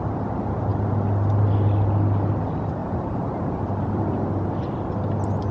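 Steady low rumble of distant vehicle traffic with a low hum, swelling slightly about two seconds in.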